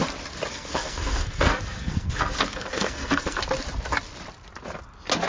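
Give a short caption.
A black plastic rubbish bag rustling and crinkling as hands rummage through it in a plastic wheelie bin. Cans and bottles clink and knock irregularly among the rubbish.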